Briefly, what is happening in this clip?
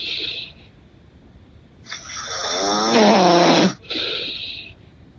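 A sleeping man snoring.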